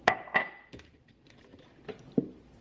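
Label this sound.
pouring juice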